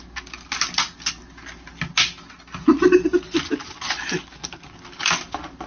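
A foil and plastic packet being torn open and crinkled by hand: scattered short crackles and rustles, with a few sharper crackles about a second in, just after two seconds, and after five seconds.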